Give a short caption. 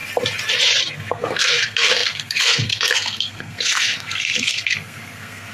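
Cooked sea snails in their shells being stirred with a wooden spatula in a wok of thick, wet sauce: irregular bursts of wet clattering and sizzling.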